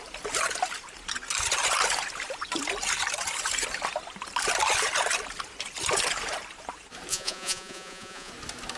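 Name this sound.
splashing water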